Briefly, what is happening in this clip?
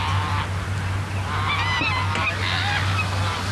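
Waterfowl calling in a few short honk-like bouts.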